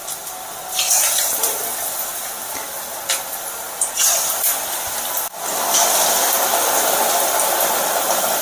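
Malabar spinach fritters in rice-flour and gram-flour batter sizzling in hot vegetable oil in a kadai, with a few sharp crackles as more fritters go in. The sizzling gets louder about five and a half seconds in, as the pan fills.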